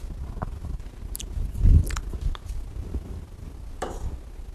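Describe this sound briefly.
A stylus tapping and scraping on the glass of an interactive whiteboard screen.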